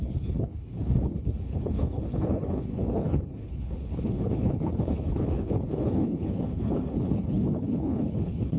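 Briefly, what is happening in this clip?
Wind buffeting the microphone of a camera carried on a moving bicycle: a steady, loud low rumble.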